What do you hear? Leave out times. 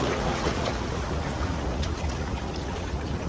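Sea surf washing against a breakwater of concrete tetrapods: a steady rushing of water that swells and eases slowly.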